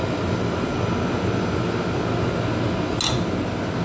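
Steady room hum in a kitchen, with a single sharp tap about three seconds in from the hands at work spooning meat filling onto fatayer dough.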